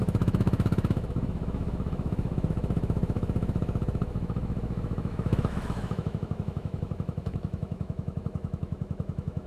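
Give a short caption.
Yamaha SR400's single-cylinder four-stroke engine through a Goods Tapered Corn slip-on muffler, riding under way.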